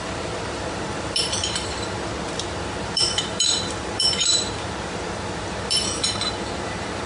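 A small glass bowl clinking against a cooking pot as garlic is tipped into boiling water: about eight sharp, ringing clinks in four pairs, over a steady hiss.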